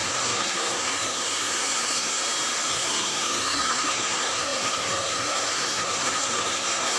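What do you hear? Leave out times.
Handheld hair dryer running steadily as hair is blow-dried: an even rush of air with a steady whine in it.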